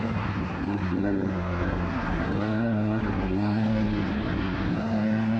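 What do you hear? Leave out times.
Two-stroke enduro dirt bike ridden hard on a trail, its engine repeatedly revving up and dropping back as the rider works the throttle.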